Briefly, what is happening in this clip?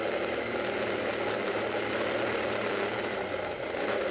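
Snowmobile engine running under way, its pitch rising and falling again and again as the throttle opens and closes, over a steady high whine and scattered clattering, heard up close from a camera mounted on the sled's nose.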